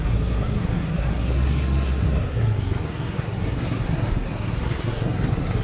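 Motorcycle engine labouring in first gear up a steep dirt climb, its low drone wavering in pitch and shifting about halfway through, over steady wind and road noise.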